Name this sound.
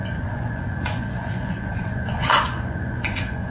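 handling noise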